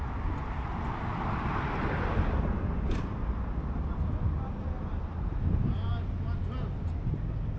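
City street ambience: a steady low rumble of traffic, with a passing vehicle swelling and fading in the first few seconds. There is a single sharp click about three seconds in and faint voices of passers-by near the end.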